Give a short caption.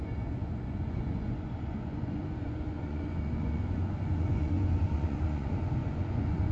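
Two Class 68 diesel-electric locomotives running in with a freight train, their Caterpillar V16 diesel engines drumming steadily and growing louder as they draw near and pass.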